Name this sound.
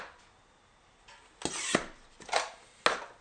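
hand vacuum pump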